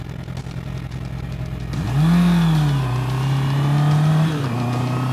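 2020 Honda CB650R's inline-four engine pulling away on the road: low and steady for about two seconds, then the revs climb and drop at an upshift, climb again and drop at a second shift about four and a half seconds in. It is heard through a helmet-mounted camera's microphone, with wind noise.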